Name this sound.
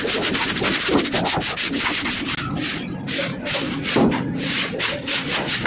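broom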